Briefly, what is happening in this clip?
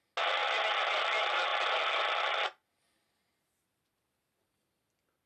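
Uniden radio scanner playing back recorded transmissions: two bursts of radio static hiss.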